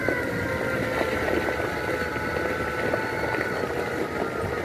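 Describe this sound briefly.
Magic Mobility Extreme X8 power wheelchair driving over gravel: its electric drive motors whine steadily, shifting slightly in pitch, over the crunch and crackle of the tyres on the stones.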